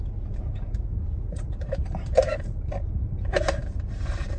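Drinking through a plastic straw: a few short sips and gulps, the loudest about two and a half seconds in, with a brief hissy slurp near the end. Under it runs a steady low rumble inside the car.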